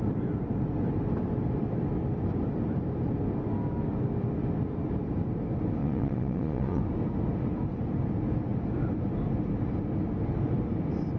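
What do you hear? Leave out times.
Airbus A319 cabin on approach, heard from a window seat: a steady roar of jet engines and rushing air with a faint hum.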